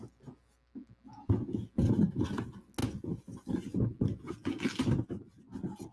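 Cardboard shipping box being opened and unpacked: scraping, rustling and knocking of cardboard, busiest in the middle and stopping shortly before the end.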